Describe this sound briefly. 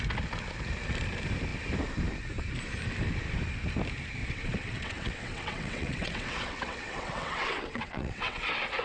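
Mountain bike ridden along a dirt trail, heard from a camera on the handlebars: wind buffets the microphone while the tyres roll and the bike's parts rattle over bumps.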